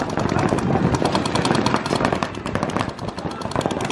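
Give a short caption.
Several paintball markers firing rapid strings of shots at once: a dense, unbroken stream of overlapping pops.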